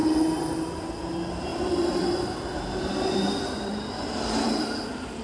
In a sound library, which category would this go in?
Sound effects > Vehicles